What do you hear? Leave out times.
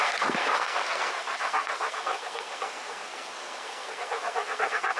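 A dog panting in quick, even breaths.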